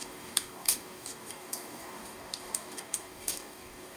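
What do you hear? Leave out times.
Scattered light metallic clicks and clinks of blue aluminium robot-kit beams and M4 screws being handled, and a screw being turned in with a small hand screwdriver.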